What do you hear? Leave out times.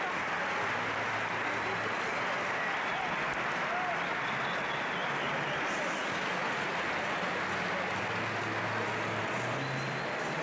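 Large arena crowd applauding, a dense, even clatter of clapping that starts suddenly and holds steady throughout.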